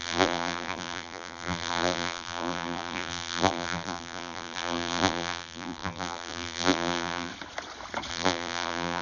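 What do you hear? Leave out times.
Buckets of muddy water being bailed out of a shallow ditch by hand and flung out.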